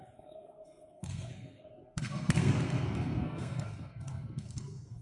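A volleyball being struck hard during a rally, with sharp slaps of hands on the ball about a second in and again just after two seconds, echoing in a large sports hall. A swell of voices and hall noise follows the second hits.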